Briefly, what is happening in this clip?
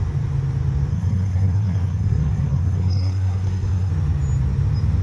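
Off-road vehicle's engine running and revving.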